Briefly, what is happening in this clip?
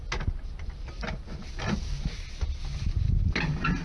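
Scattered light clicks and knocks from handling a pole-mounted smoke tester held against a ceiling smoke detector.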